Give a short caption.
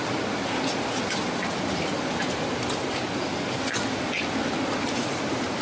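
River water rushing steadily over rapids and rocks. Scattered sharp clicks and crunches come irregularly over it.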